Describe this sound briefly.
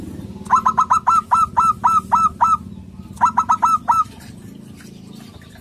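Male zebra dove (local perkutut) singing: six loud bursts of quick, staccato cooing notes, some run together into a fast trill.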